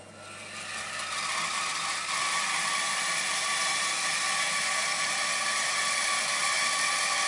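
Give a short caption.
Record Power BS400 bandsaw with a 2 hp motor running, its 3/8-inch 6 TPI blade cutting a thin veneer off a 4-inch block of maple.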